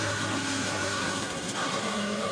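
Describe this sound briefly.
Supercharged Lotus Elise engine heard from the open cockpit.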